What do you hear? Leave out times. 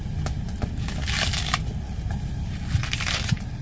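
Leafy greens being torn and stripped from their stems by hand.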